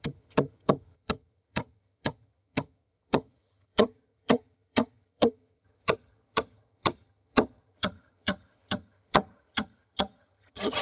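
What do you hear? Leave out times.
A hand saw cutting through the top of a wooden stake, back-and-forth strokes in three runs.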